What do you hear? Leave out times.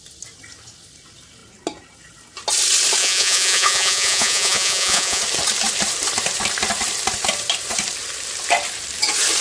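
Food sizzling in hot oil in a pan.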